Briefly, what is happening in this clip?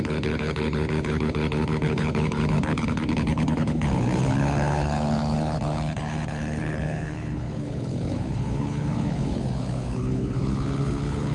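A high-performance engine revving hard again and again, its pitch climbing and falling.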